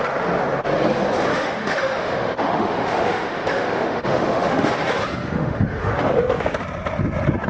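Skateboard wheels rolling, with a few short clacks of the board. A sharp clack comes near the end as the rolling fades away.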